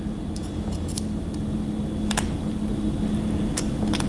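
A few faint, scattered metallic clicks of right-angle snap ring pliers handling a snap ring, over a low steady hum.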